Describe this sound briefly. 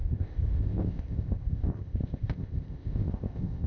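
Wind buffeting the microphone, a steady low rumble, with a few sharp knocks.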